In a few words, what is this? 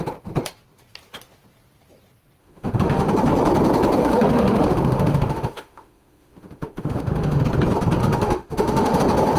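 handsaw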